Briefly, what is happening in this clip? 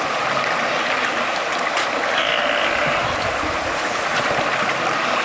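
Shallow river water running steadily over stones.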